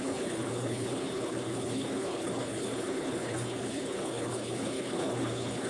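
Clausing 5914 metal lathe, converted to CNC, running steadily while turning an aluminium part: motor and drive noise with a low hum that pulses a little faster than once a second.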